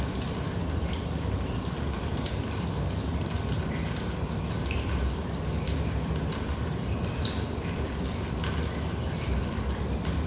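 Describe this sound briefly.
Raindrops dripping into a basement: scattered, irregular drips over a low, steady rumble.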